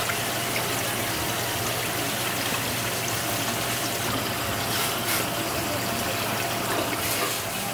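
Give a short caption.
Steady running water over a low, constant hum.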